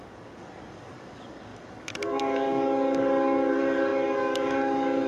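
CSX freight locomotive's air horn sounding one long blast of several notes together, starting about two seconds in and held for about three seconds, with a few sharp clicks just before it. The horn sounds fouled, by the railfan's ear.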